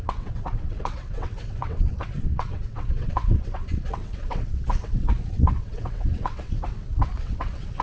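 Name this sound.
horse hooves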